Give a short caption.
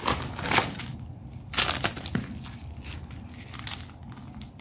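Jewellery packaging being crinkled and torn open by hand, in irregular bursts with short pauses between them.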